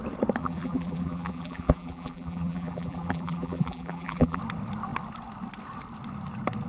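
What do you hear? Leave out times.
Underwater sound picked up by a camera submerged on a coral reef: a muffled, continuous water rumble and slosh with frequent sharp clicks and crackles.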